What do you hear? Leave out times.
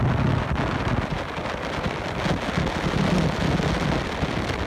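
Motorboat underway: wind buffeting the microphone over the steady sound of the boat's motor running.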